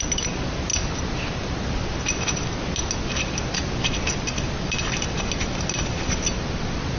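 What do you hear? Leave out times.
Light, irregular metal clicks and ticks of small threaded parts, miniature spark plugs, being handled and screwed into a model engine's metal cylinder head.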